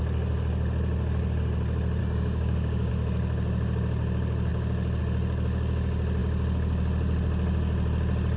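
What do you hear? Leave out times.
Kubota D1105 three-cylinder diesel engine of a tower-light generator set running at a steady speed, driving the generator with the lamps lit.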